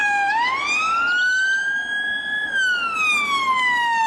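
Emergency vehicle siren on a wail setting: one slow, steady tone that falls, sweeps up over about a second, holds high, then slides slowly down again.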